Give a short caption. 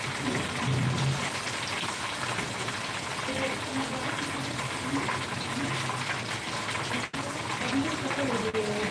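Breaded cutlets frying in hot oil in a pan: a steady sizzle with small crackles and pops.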